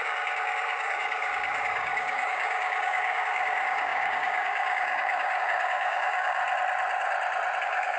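ESU LokSound sound decoder in an HO-scale GP15-1 model locomotive playing a diesel engine running steadily under power at a low throttle notch, heard thin and tinny through the model's small speaker. The sound grows slightly louder as the model comes closer.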